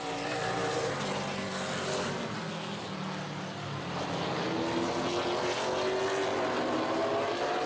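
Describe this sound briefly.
Super late model stock cars' V8 engines running in a pack around a short oval, several cars passing at once with their engine notes rising and falling.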